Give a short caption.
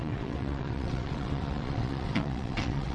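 Steady low rumble of roadside traffic.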